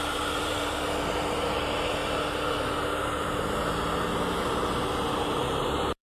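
Steady machinery noise: an even hiss with a constant low hum under it. The sound cuts off suddenly near the end.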